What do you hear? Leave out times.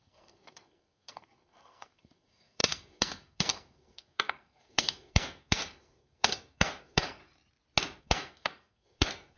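Hand hammer striking hot steel on an anvil, upsetting a bar held in tongs.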